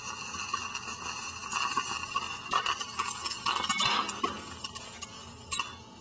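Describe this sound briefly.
Sodium metal reacting on water in a glass beaker: a steady fizz and hiss that builds into dense crackling and clicking.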